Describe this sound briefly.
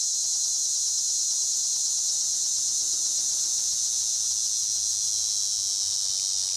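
Linne's cicada (Neotibicen linnei) singing.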